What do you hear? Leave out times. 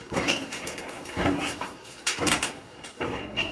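Footsteps on ribbed metal roof sheeting.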